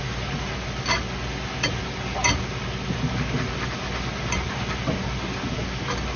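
A silicone-coated whisk stirring sauce in a small saucepan, with a few light clicks as it knocks against the pan, over a steady low hum.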